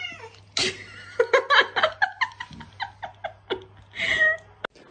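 A cat's protesting meow tailing off at the start, then a person laughing in quick short bursts for about four seconds; the sound cuts off abruptly near the end.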